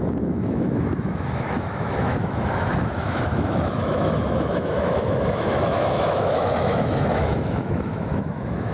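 Twin jet engines of a Ryanair Boeing 737 on final approach, a steady rushing drone that swells as the plane passes close by, loudest about five and a half to six and a half seconds in, then easing off.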